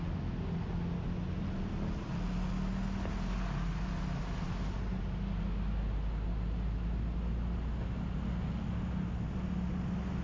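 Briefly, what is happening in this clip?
Ride noise from a scooter on a wet road: wind buffeting the microphone over the scooter's engine running steadily and tyres on wet tarmac.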